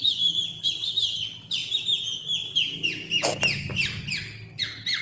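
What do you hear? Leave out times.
Budgerigars chattering.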